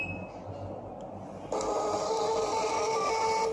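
Thermal printer of a Balaji BBP billing machine printing a bill: a steady mechanical run of about two seconds, starting near halfway and stopping sharply. A short beep from the keypad comes just before, as the Bill option is pressed.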